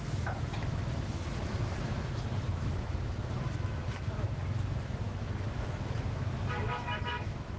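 Steady road-traffic rumble with a vehicle horn sounding once, for under a second, about six and a half seconds in.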